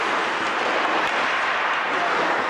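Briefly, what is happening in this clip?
Steady rushing noise of ice hockey play in a rink, skates scraping the ice.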